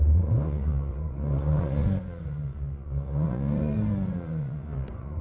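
A BMW car engine revved in Park: the engine note rises and falls twice over a steady low rumble from the exhaust.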